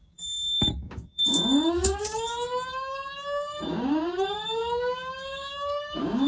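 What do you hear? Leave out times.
Simplex 4100ES voice evacuation fire alarm sounding its alert tone through the wall speaker between spoken evacuation messages.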